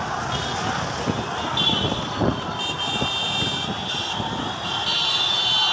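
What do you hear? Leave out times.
Busy city road traffic heard from a moving vehicle: motorcycle engines and the noise of passing traffic.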